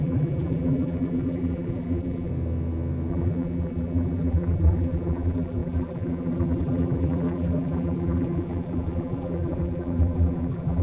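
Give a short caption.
Jet airliner cabin noise in flight: a steady low rumble from the wing-mounted turbofan engine and airflow, with a few steady whining tones on top, unchanging throughout.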